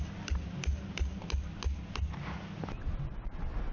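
Hammer blows in a quick, even rhythm, about three a second, that stop a little over two seconds in. Wind then buffets the microphone.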